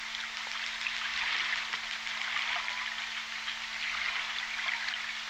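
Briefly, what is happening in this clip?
Underwater hydrophone recording of J pod orcas (Southern Resident killer whales): a faint, dense crackle of echolocation clicks that thickens in spells.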